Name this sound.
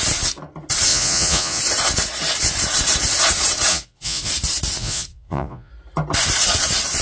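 spray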